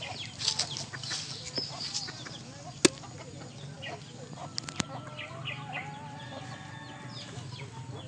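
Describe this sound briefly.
Backyard roosters and hens clucking on and off.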